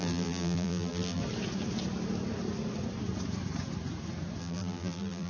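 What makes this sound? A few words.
engine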